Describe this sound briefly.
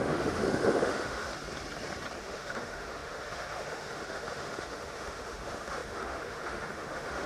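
Wind rushing over the microphone and skis hissing on groomed snow while skiing downhill.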